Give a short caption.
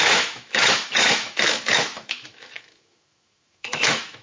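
Power impact wrench driving the screw of a ball joint press in short bursts, about a dozen.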